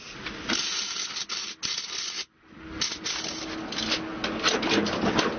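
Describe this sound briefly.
Electric arc welding on a steel wheelbarrow frame: crackling and sizzling in runs, broken by two sudden cuts, with a steady hum under the later part.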